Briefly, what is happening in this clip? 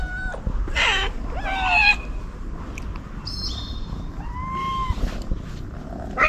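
Several hungry stray cats, a ginger kitten among them, meowing again and again in short calls of different pitches, begging for food.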